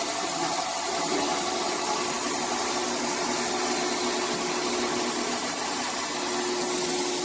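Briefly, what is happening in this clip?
PM315 CNC saw blade polishing machine running: a steady motor hum with several held tones over a dense hiss of abrasive polishing on a steel saw blade.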